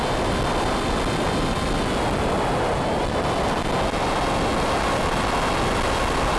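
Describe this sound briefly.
Electric motor and propeller of an S800 FPV flying wing whining in flight over heavy wind rush on the onboard microphone, very loud and steady throughout. The whine's pitch drops and recovers a few times as the throttle changes.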